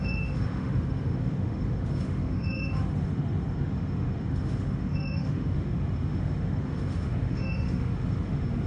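A steady low rumble of background noise, with a short, faint high beep repeating about every two and a half seconds.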